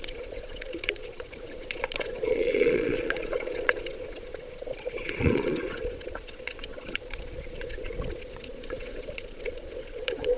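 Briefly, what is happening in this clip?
Muffled underwater ambience heard through a submerged camera.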